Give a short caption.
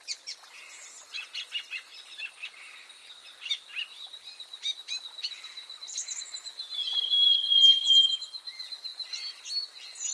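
Black-headed sibia singing.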